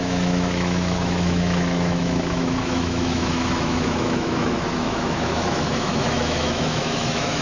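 Engine-driven pressure washer running steadily, its engine drone under the loud hiss of the high-pressure water jet blasting the truck's paintwork.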